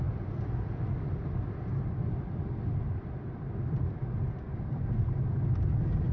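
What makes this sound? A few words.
car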